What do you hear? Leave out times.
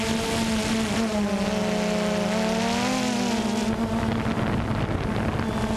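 Steady drone of a small propeller-driven aircraft engine in flight, over wind rush.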